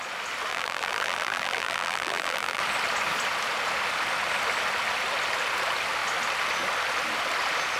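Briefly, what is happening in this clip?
The shallow River Usk running steadily over stones in a riffle.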